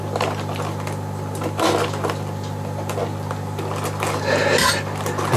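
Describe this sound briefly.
Metal tweezers clicking and tapping against a Geograpsus crinipes land crab's claws and the coral rubble as the crab grabs at them.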